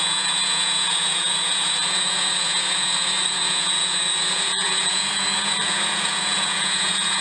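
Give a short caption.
Hexacopter's six electric motors and propellers whining steadily, heard up close from the craft's own camera, the pitch wavering slightly as the throttle changes.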